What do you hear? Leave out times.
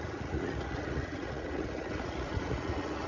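A vehicle travelling on a road: an uneven low rumble of engine and road noise throughout.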